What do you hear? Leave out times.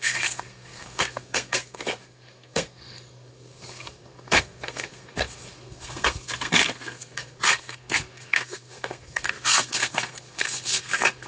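Plastic DVD cases and VHS tapes being handled: cases clicking and snapping open and shut and paper inserts rustling, in many short sharp clicks and brief rustles.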